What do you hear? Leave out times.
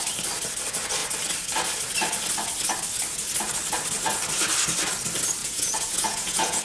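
Red Scotch-Brite pad rubbed by hand over a white powder-coated aluminum license plate blank in quick back-and-forth strokes, a steady hissing rub. The plate is being scuffed to dull its gloss.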